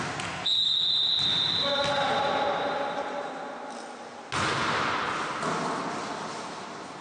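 Referee's whistle held as one long high tone about half a second in, then a volleyball struck hard twice, about four and a half seconds in and near the end. Each strike is sharp and rings out in the echoing sports hall, with players' voices calling in between.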